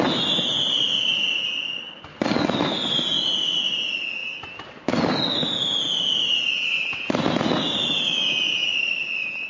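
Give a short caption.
Aerial fireworks display.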